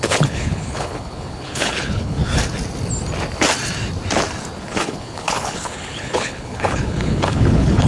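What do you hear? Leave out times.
A side-by-side utility vehicle driving slowly over rough, freshly cleared dirt: a steady low engine rumble with frequent knocks and rattles as it jolts over the ruts.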